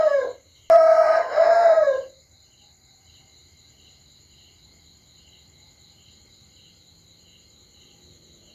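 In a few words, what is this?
animal call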